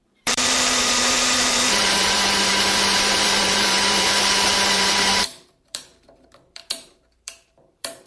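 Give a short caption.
Woodworking power tools running in bursts.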